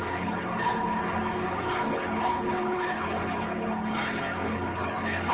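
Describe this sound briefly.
Large bronze church bell (the Stephanus bell of St. Stephan) swinging and ringing close up in the belfry, struck by its clapper again and again, with a dense, continuous hum of overlapping bell tones between strikes. The recording is muffled by damping on the microphone.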